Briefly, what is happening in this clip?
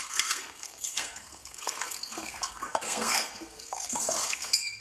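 Several shovels scraping across a concrete floor and knocking through a pile of soil, glass jars, bottles and cans as it is mixed by hand. There are repeated irregular scrapes and clinks.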